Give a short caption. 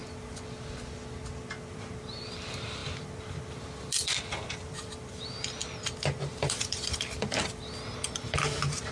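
Sharp clicks and clacks of carbon-fibre drone frame plates and arms knocking together as they are handled and fitted, scattered through.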